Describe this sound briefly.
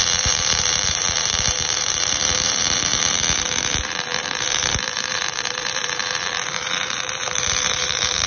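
MIG welding arc running one continuous push-pass bead on steel plate and tube: a steady, unbroken sizzle with a constant hum.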